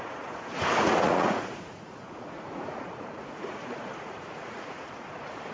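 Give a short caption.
Ocean surf.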